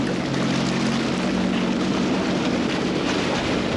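Sea-Doo GTX personal watercraft engine idling steadily, with wind buffeting the microphone.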